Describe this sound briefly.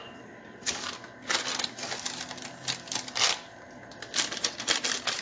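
Kitchenware clattering.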